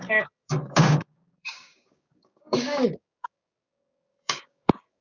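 A person's voice in several short bursts, then a single sharp click near the end.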